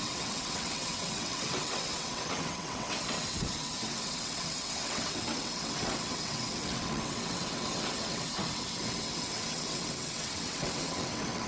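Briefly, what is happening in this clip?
Veneer core builder machine running as veneer sheets are fed through: a steady mechanical clatter with a high hiss and hum, and occasional sharp clicks.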